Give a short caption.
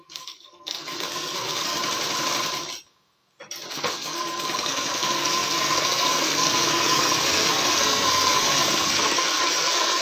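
Domestic sewing machine stitching through blouse fabric. It makes a short run, stops briefly.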